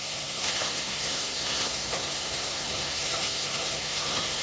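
Raw ground pork frying in hot oil with softened onions in a stainless steel pot: a steady sizzling hiss that grows a little louder about a second in.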